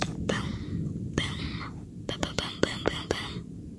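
A person whispering in several short breathy bursts, with a run of sharp clicks in the second half, over a steady low rumble.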